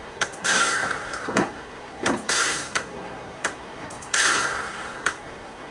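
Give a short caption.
Sparse instrumental hip-hop backing beat with no vocals.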